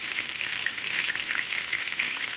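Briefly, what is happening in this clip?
Hot oil sizzling steadily in a frying pan with many small crackles as a blended chicken and squash stick pan-fries.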